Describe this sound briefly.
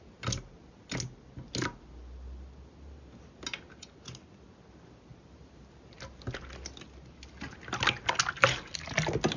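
Clear slime being worked by hand.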